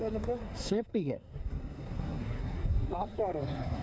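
Low, steady rumble of motor vehicle engines, with people talking over it in short bursts.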